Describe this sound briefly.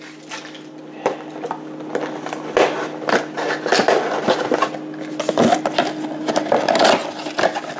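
Cardboard 2020 Donruss Optic Football mega box being torn open and handled, with irregular crackles, clicks and rustles of cardboard and foil card packs. A steady low hum runs underneath.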